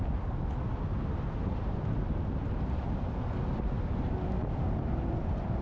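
Steady road and wind noise from a car driving on a wet road, with wind rumbling on the microphone.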